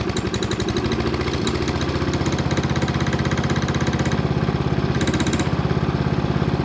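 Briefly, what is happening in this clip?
Craftsman garden tractor engine running steadily while its front-end loader digs dirt.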